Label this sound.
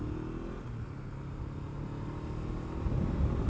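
motorcycle engine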